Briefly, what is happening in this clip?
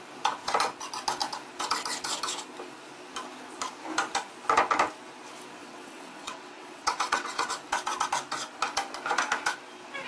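Metal spatula scraping and clattering against a metal tawa (flat griddle pan) as chicken pieces in masala are turned and stirred, in irregular strokes with pauses.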